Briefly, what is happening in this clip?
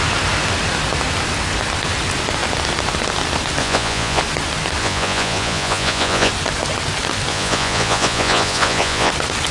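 Rain, with single drops landing in sharp, irregular ticks over a faint steady hiss.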